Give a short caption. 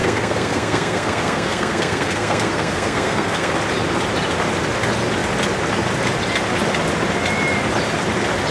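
Steady, continuous rain falling, a constant hiss with many small drop ticks scattered through it.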